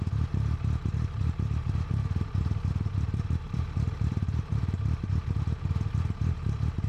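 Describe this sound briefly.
Arctic Cat Wildcat XX side-by-side's three-cylinder engine running at the tailpipe through the stock exhaust.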